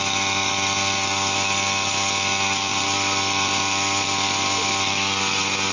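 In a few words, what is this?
brush cutter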